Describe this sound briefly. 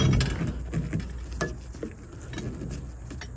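Chrome metal tubes of a soft-top folding frame clinking, scraping and clicking as they are handled and slid together.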